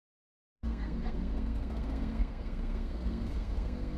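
Road noise from a moving vehicle: a steady engine and heavy wind rumble on the camera's microphone, cutting in suddenly about a second in.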